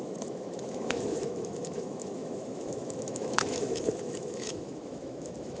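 Longboard wheels rolling over an asphalt path, a steady rumble, with a few sharp clicks along the way.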